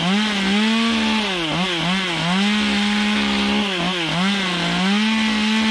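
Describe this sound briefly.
Stihl two-stroke chainsaw dropping back to idle.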